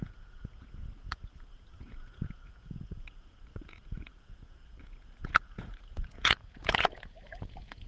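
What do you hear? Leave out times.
Water sloshing and gurgling around a small camera bobbing at the surface.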